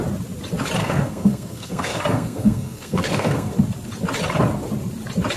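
Drink-carton filling and packaging machine running through its cycle, a mechanical clatter that repeats about once a second as filled cartons are pushed out onto the conveyor.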